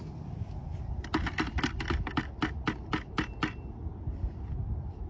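Metal soil probe knocking against the inside of a plastic bucket while soil is mixed: about ten sharp knocks, about four a second, starting about a second in. Before that, wind rumbles on the microphone.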